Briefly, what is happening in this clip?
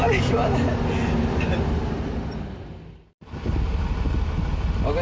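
Truck engine running loud inside the cab as it pulls away and is shifted through the gears, its low drone stepping up and down with each change.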